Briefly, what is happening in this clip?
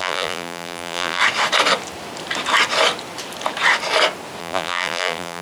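Chef's knife chopping cooked tripe on a wooden cutting board.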